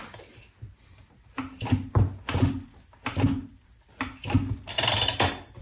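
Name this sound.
chainsaw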